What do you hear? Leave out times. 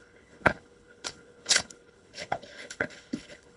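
Light, irregular clicks and scrapes of a utensil against the bowl and a paper-lined cake pan, with baking paper crinkling, as thick cake batter is spread over apples and walnuts. About a dozen short clicks are scattered through, over a faint steady hum.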